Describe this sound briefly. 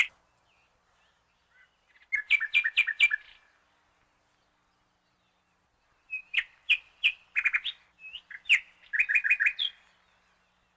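A bird singing.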